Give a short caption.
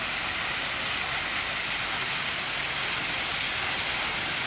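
Small, thin waterfall splashing steadily into a shallow rock pool: an even, unbroken hiss of falling water.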